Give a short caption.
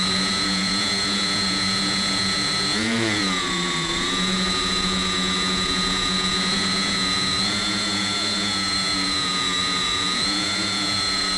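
Electric tricopter's motors and propellers whining steadily, heard through its onboard camera.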